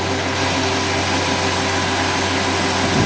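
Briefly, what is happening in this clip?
FANUC CNC milling machine cutting a 7-series aluminium part with an end mill under flood coolant: a steady spindle hum with several held tones, over the hiss of coolant spray.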